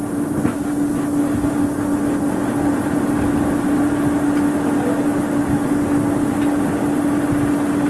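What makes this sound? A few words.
machinery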